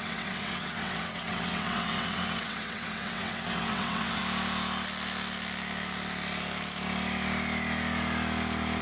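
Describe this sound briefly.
Corded electric hammer drill running almost without pause, hammering into concrete.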